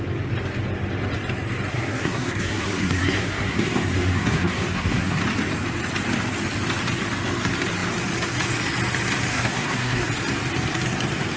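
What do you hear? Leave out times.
HO-scale model trains running on a layout: a steady low hum from their motors, with the wheels rumbling along the track.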